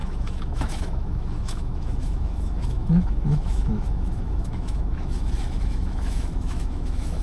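Mouth-closed chewing of a veggie burger over a steady low rumble inside a car, with three short low hums about two and a half to three and a half seconds in.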